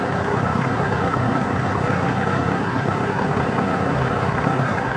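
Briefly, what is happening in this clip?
Compact farm tractor engine running.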